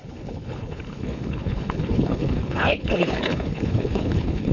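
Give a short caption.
Mountain bike descending a rough dirt trail at speed, heard from a camera on the rider: a continuous loud rumble of wind buffeting the microphone, mixed with the tyres and frame rattling over bumps and ruts.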